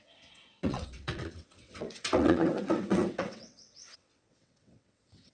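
Water poured from a plastic jerrycan into a steel bucket, with knocks and clatter from the can and bucket, for about three seconds starting half a second in. A bird chirps a few times just after.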